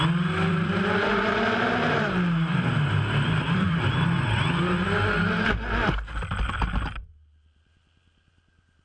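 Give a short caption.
DJI Phantom quadcopter's motors and propellers whining, heard from the GoPro on board, rising and falling in pitch as it manoeuvres.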